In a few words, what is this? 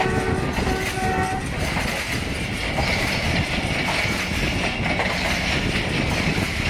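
train horn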